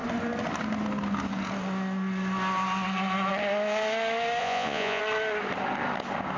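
Zytek 09S LMP1 prototype's 4.5-litre naturally aspirated V8 accelerating hard. Its pitch climbs through the gear, drops sharply at an upshift about four and a half seconds in, then climbs again.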